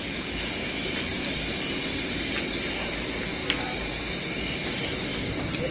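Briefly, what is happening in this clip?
Crickets trilling steadily in a continuous high, finely pulsing chorus.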